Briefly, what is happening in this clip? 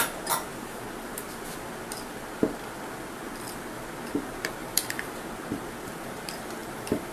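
Steel strainer and glass bowl knocking together as soaked poha is tipped into curd and mixed.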